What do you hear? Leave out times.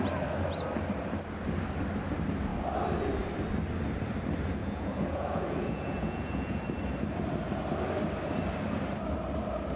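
Stadium crowd noise from a large football crowd: a steady mass of chanting and shouting.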